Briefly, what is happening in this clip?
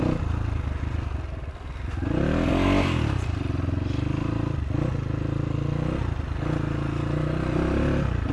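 Dirt bike engine running under a rider's throttle on a rough road: the revs drop and pick up again several times.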